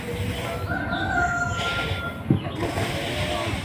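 A rooster crows once, starting about a second in and holding for over a second. Near the middle there is a scratchy scrape and a single knock.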